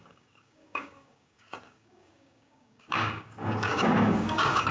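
A kitchen knife cutting vegetables on a wooden chopping board: a few soft, single strokes about a second apart. From about three seconds in a much louder, ongoing noise with a low hum takes over and grows.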